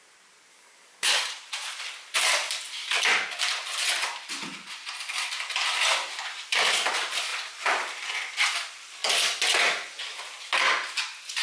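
Plant pots and seedling trays being picked up and stacked on a table: an irregular run of sharp clatters and knocks, starting about a second in after a faint hiss.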